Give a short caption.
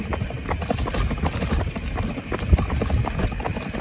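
Jogging footsteps and the knocking rattle of a pushed stroller in a steady running rhythm.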